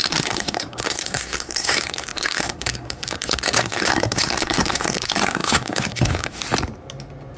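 Panini Prizm football card pack's wrapper crinkling and tearing as it is ripped open, in dense irregular crackles that stop about six and a half seconds in.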